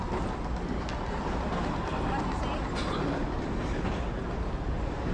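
Steady low rumble of a busy airport terminal concourse, with people's voices in the background.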